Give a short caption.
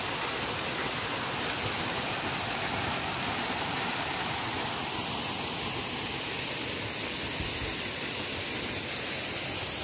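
Waterfall spilling down a rock face into its pool: a steady, unbroken rush of falling water.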